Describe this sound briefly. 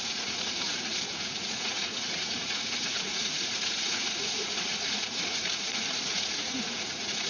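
Water jet of the Singing Fountain spraying and splashing into its basin.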